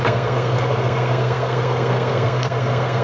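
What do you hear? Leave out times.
A steady low mechanical hum, with a few light knocks and clicks from hands working seasoned chicken pieces in a plastic mixing bowl.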